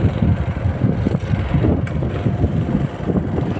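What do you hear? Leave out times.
Indistinct voices over a loud, uneven low rumble of outdoor background noise.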